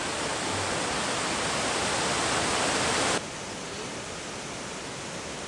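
Waterfall: a steady rush of falling water. About halfway through it cuts abruptly to a quieter, duller rush.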